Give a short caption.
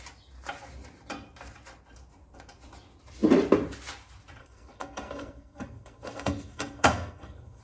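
Hand work on an air compressor's metal air tube and its threaded fitting.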